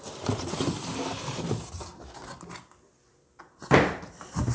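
Cardboard rustling and scraping with small knocks as a hard plastic carrying case is worked out of a cardboard shipping box, then a brief silent gap and a single loud thump a little before the end as the case comes down on the desk.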